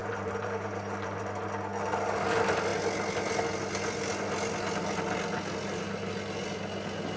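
Bench pillar drill running with a steady motor hum while its bit bores holes through a softwood 4x2 board. The cutting noise of the bit in the wood swells about two seconds in and eases off just before the end.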